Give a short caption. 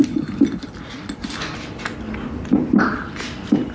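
Miniature dachshund puppy crunching dry kibble from a ceramic bowl.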